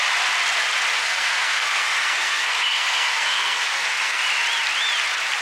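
Large audience applauding steadily, with a few brief high whistles over the clapping about halfway through.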